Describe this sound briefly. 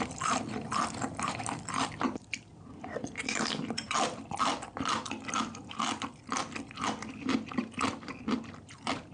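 Close-miked biting and chewing of crispy honey-glazed fried chicken: a dense run of sharp, crisp crunches as the coated skin breaks.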